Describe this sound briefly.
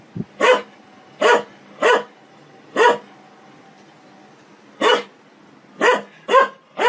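Dog barking at a front-loading washing machine as its drum turns: about twenty short, sharp barks, some single and some in quick runs of two or three.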